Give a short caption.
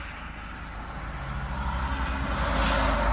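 Vehicle noise heard from inside an Iveco van's cabin: a steady low engine rumble.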